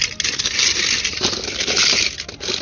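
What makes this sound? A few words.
toy cars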